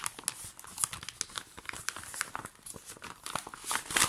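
Clear plastic sleeve of a cross-stitch kit crinkling as it is pulled open and its paper contents slide out: a rapid, uneven run of crackles and rustles.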